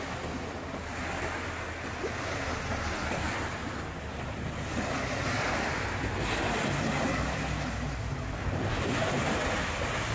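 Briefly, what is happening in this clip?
Small waves washing onto a sandy beach.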